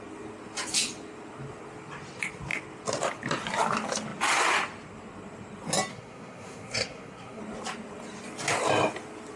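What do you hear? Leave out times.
Clinks and knocks of cups, saucers and barista tools at an espresso bar over a low steady hum.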